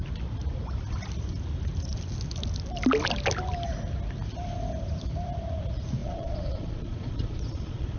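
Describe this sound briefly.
Water pouring and trickling around a canoe moving along the river.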